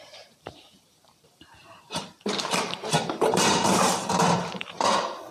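Handling noise from a stainless steel kadai and its glass lid being moved off the table: a faint click early, then rustling and knocking in the second half.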